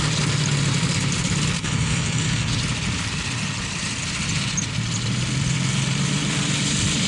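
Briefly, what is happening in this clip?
Engine and propeller of a giant-scale radio-controlled Udet U 12 Flamingo biplane running at low throttle as the model lands and taxis on grass. Its pitch steps up and down with small throttle changes.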